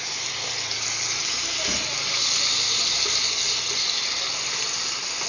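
Marinated pork steak slices sizzling steadily as they fry in a little oil in a pan, with a light knock about two seconds in.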